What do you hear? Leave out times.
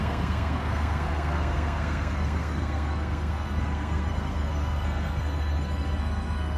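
Steady city road traffic: a continuous low rumble and hiss of cars.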